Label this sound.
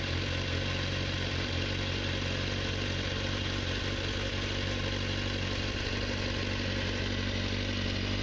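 motorcycle engine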